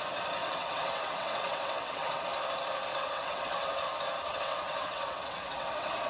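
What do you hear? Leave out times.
1997 Ficep 1250TB CNC horizontal mitre-cutting bandsaw running, its blade travelling through the guide arms: a loud, steady machine noise with a steady whine.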